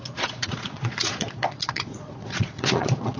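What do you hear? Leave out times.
Irregular rustling, scraping and knocking of cardboard boxes and packages being handled close to a doorbell camera's microphone.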